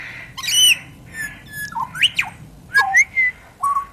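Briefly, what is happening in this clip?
Pied butcherbird singing a varied run of fluting whistled notes, several gliding downward or rising and falling, broken up by short clicks and a harsh rasping note.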